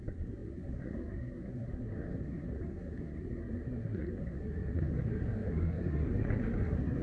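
Wind rumbling over the microphone of a camera carried by a moving skier, with skis sliding on packed snow, growing a little louder near the end.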